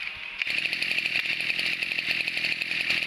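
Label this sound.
brush cutter engine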